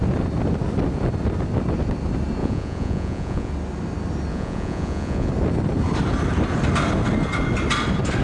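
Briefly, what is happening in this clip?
Steady loud drone of an offshore vessel's deck machinery.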